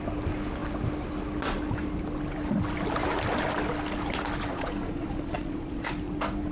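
Kitchen food-preparation handling sounds: a sharp knock, then a short rush of poured or running liquid, and a few light clicks, over a faint steady hum.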